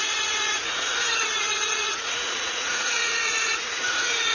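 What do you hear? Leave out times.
Dremel rotary tool running at high speed, grinding the lock indents of a stainless-steel balisong trainer.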